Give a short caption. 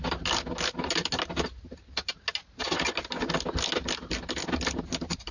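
Ratchet wrench clicking rapidly as it backs out tight, bent screws from an electric motor's end housing, played back sped up so the clicks run together into a fast chatter, broken by a few short pauses.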